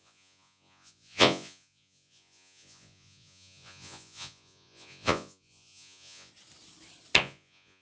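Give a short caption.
Hands massaging a man's bare back: soft rubbing of palms over skin, broken by several sharp thuds of hands on the body.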